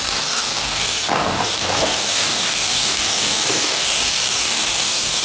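Gnocchi sizzling in hot butter in a frying pan, a steady high hiss as they brown.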